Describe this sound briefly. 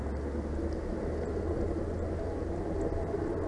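Wind gusting in a snowstorm and buffeting the microphone.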